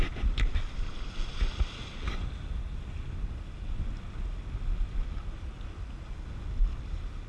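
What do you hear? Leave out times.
Wind buffeting the microphone over waves washing against shore rocks.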